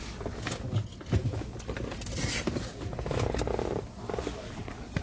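Light scattered clicks and rustling from parts being handled around an exposed steering column.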